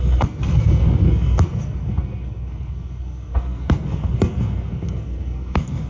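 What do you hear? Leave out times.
Aerial firework shells bursting overhead.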